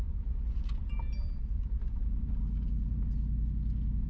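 Steady low rumble of a vehicle rolling slowly along a gravel road, heard from inside the cab, with small scattered ticks from the tyres on the gravel. A brief high chirp sounds about a second in.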